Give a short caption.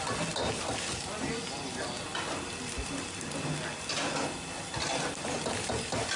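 Egg fried rice sizzling in a wok over a high flame while a metal ladle stirs and scrapes it.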